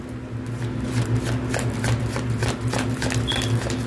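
Tarot deck being shuffled by hand: a run of quick, irregular soft card clicks that grows busier after about a second, over a low steady hum.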